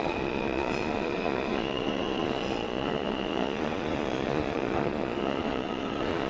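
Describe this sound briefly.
New York City Subway E train moving along curved track.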